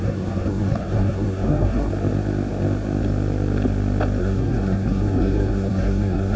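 A vehicle engine running at a steady speed, a low, even hum, with a few faint clicks and rattles.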